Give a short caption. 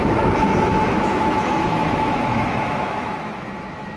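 Pesa Elf II (48WEc) electric multiple unit pulling out of the station and passing close, its traction motors giving a steady whine over the rumble of the wheels.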